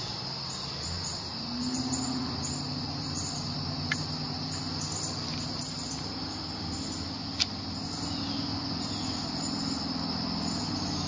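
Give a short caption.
Outdoor ambience.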